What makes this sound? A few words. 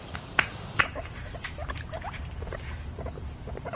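guinea pig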